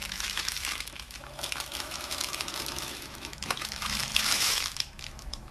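A small Gerber GDC Zip Blade slicing through a plastic bubble mailer, the plastic rustling and clicking as it is slit and pulled open, loudest a little past three and a half seconds in.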